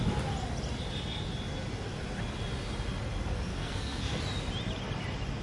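Steady outdoor background rumble, a low even noise like distant traffic, with a few faint high chirps.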